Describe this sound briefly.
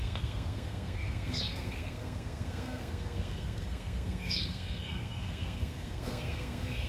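Chipmunk giving its chip call.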